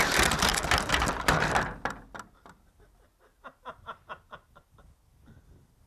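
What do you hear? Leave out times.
Small WLtoys quadcopter's motors and propellers running, heard through its own onboard camera.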